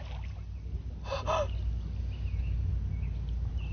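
A short, breathy gasp about one and a half seconds in, over a low steady rumble.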